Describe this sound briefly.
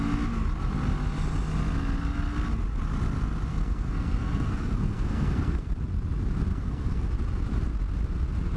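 Yamaha FZ-09's three-cylinder engine running under way, with heavy wind rush on the microphone.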